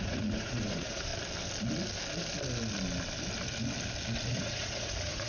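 Battered fish pieces deep-frying in hot oil in an electric deep fryer: a steady, hissing sizzle of bubbling oil.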